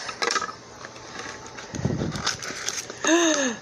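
Hands unwrapping a taped package and bubble wrap to reach a jewelry box, with sharp clicks of handling about half a second in and rustling after. Near the end a woman gives a drawn-out, rising-and-falling "ooh" of delight.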